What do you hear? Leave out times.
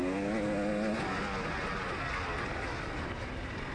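Enduro motorcycle engine on the move, heard from the bike itself.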